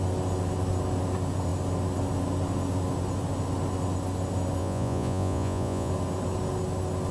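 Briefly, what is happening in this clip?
Cessna 208B Grand Caravan's Pratt & Whitney Canada PT6A turboprop and propeller running steadily in flight, heard inside the cockpit as a constant low drone with a thin high whine above it.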